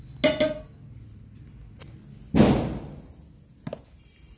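A quick double knock, then a louder thud with a short fading tail about two and a half seconds in, with a couple of faint clicks between.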